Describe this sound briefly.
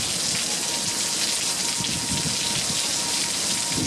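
Steady hiss of splashing water, with irregular low crackles and rumbles through it.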